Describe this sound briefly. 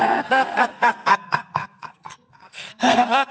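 A woman's voice doing the cackling 'hihihi' laugh of the kuntilanak.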